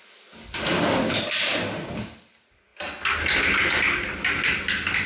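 Sliding cupboard door being pushed along its track, two long rolling runs with a short pause between them.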